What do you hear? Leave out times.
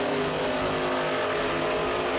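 Two first-generation Chevrolet Camaro drag cars with V8 engines launching side by side at full throttle.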